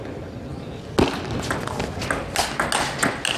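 Table tennis ball being served and rallied. It is quiet at first, then a sharp loud click of the ball about a second in, followed by a quick run of clicks, several a second, as the ball is struck by the bats and bounces on the table.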